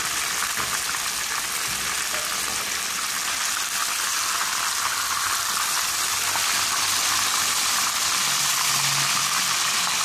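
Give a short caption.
Stuffed torpedo scad (cencaru) sizzling as it shallow-fries in hot oil in a wok.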